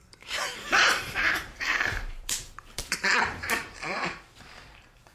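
A man laughing in bursts into a close microphone, with a few sharp slaps about halfway through.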